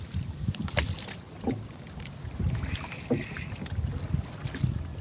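Water sloshing around a small paddled outrigger boat, with wind buffeting the microphone in uneven low thumps and a few sharp knocks and clicks.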